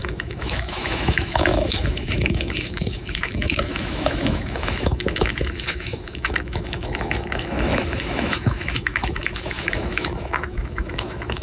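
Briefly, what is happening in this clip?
Cat licking a Churu lickable paste treat from a ceramic dish: a quick, irregular run of faint wet tongue clicks and laps.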